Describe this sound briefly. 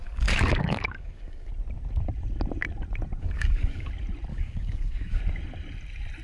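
River water sloshing and gurgling around a camera dipping into and moving under the surface, with a low rumble of water throughout.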